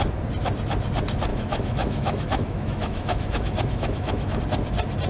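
Kitchen knife rapidly julienning young ginger on a cutting board: an even run of quick cutting taps, about seven a second, pausing briefly twice.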